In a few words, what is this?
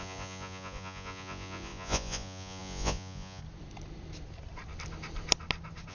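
dog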